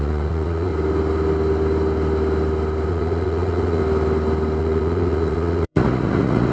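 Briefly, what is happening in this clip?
Diamond DA40's piston engine and propeller droning steadily, heard from inside the cockpit.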